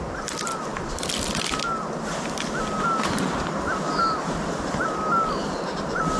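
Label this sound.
bird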